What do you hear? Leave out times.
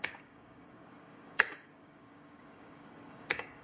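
Keys of a computer keyboard being typed, irregular sharp clicks.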